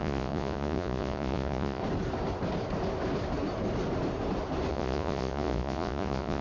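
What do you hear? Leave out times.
Cabin ride noise aboard a Chicago Rapid Transit/CTA 4000-series rapid transit car under way: the old traction motors whine at a steady pitch over the noise of the wheels running on the rails.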